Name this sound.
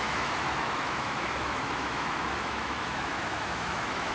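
road traffic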